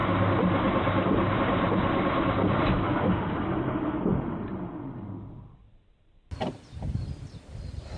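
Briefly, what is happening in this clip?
Starter motor cranking a Renault Clio four-cylinder petrol engine with its cylinder head removed, so the pistons turn over with no compression.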